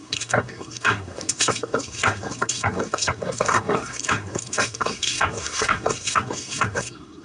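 Stone pestle of a shil-nora grinding stone knocking down on garlic cloves on the stone slab, crushing them with sharp, irregular knocks, about three a second. The knocks stop about six and a half seconds in.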